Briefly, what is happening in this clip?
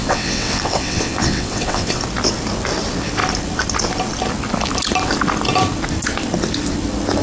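A person chewing chicken nuggets.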